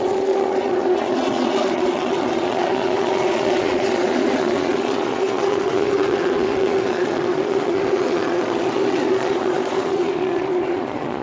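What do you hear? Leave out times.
A field of stock car engines droning together as the pack circles the track.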